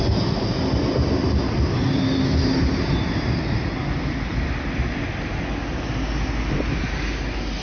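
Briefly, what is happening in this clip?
Modern low-floor electric tram running past close by at low speed. Steel wheels rumble on the rails, with a faint high whine from its electric drive.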